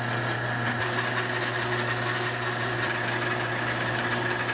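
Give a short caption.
Benchtop mill-drill running steadily.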